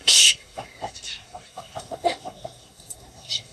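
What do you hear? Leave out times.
Kittens at play on a concrete floor around a fabric cat house: sporadic light scuffs and knocks.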